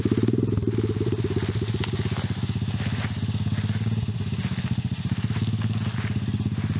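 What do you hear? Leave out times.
Pitster Pro pit bike's big-bore single-cylinder four-stroke engine running and revving as it is ridden over dry leaf litter, under constant crackling and crunching of leaves and twigs.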